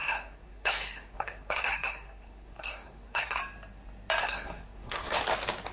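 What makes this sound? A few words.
muffin tin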